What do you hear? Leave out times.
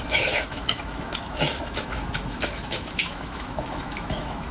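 Close-miked eating sounds: wet chewing and mouth smacks on braised fish, with light clicks and taps of chopsticks against the fish and plate.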